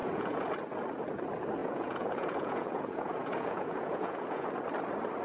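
Alpine coaster sled running fast along its steel tube track: a steady rolling noise of the wheels on the rails, mixed with wind noise on the microphone.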